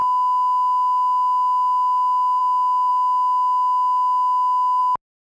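Loud, steady 1 kHz line-up test tone, the reference tone that goes with colour bars. It starts a moment in, holds one unchanging pitch for about five seconds, and cuts off abruptly.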